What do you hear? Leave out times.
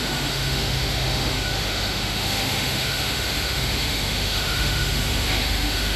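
Dairy milking machinery running steadily: a constant low hum under a hiss.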